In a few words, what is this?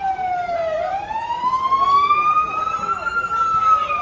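police siren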